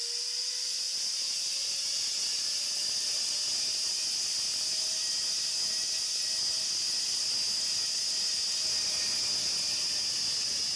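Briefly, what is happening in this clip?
Loud, steady, high-pitched drone of a cicada chorus.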